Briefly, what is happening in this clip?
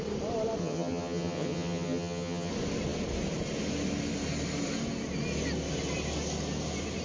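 Motorcycle engine idling steadily in street traffic.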